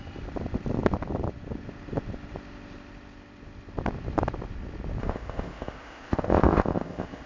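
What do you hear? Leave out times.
Hybrid sonic/rotary drilling rig's engine running steadily, with irregular gusts of wind buffeting the microphone.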